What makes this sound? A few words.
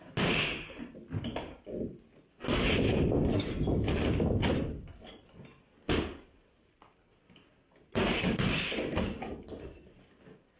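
punching bag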